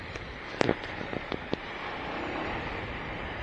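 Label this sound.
wind noise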